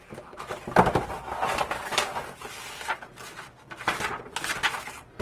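A paper envelope is handled and opened, and a sheet of paper is pulled out and shuffled: a run of irregular paper rustles and scrapes, the loudest about half a second in.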